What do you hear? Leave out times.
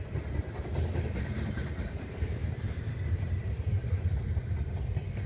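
Double-stack intermodal container cars rolling past on the rail, a steady low rumble of wheels and cars.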